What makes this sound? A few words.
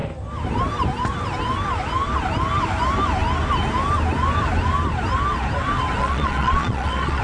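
helicopter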